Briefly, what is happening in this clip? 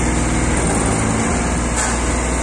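Combine harvester's diesel engine running under load while stuck in mud.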